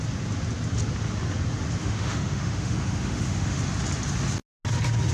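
Steady outdoor background noise, a low rumble with a hiss over it. It cuts out for a moment near the end and comes back slightly louder.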